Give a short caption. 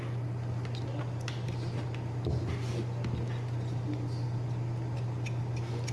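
3.5-inch hard drives and SATA cable plugs being handled on a desk: scattered clicks and knocks, about half a dozen in all, over a steady low hum.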